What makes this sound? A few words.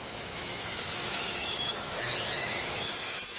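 factory machinery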